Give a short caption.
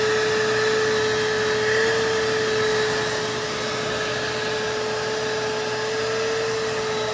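Vacuum cleaner running steadily, its narrow nozzle worked over the fur of a taxidermy tiger: a steady motor whine over airy suction hiss. The whine wavers slightly in pitch a few times.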